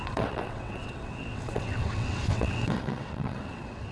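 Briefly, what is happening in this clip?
Aerial firework shells bursting at a fireworks display.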